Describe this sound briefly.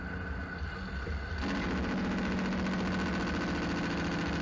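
Loud steady drone of a semi truck's diesel engine and road noise while driving, heard from a camera mounted on the truck.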